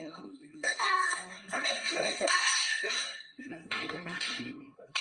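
Black-capped lory pushing and rolling a stainless steel tumbler across a tiled floor: the metal cup clatters and clinks, with a ringing tone as it knocks and rolls about half a second in.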